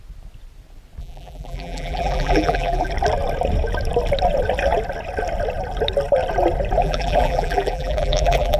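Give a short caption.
River water heard underwater.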